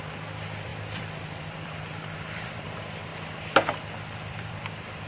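Banana fritters deep-frying in a wok of hot oil, the oil sizzling steadily over a steady low hum, with one sharp pop about three and a half seconds in.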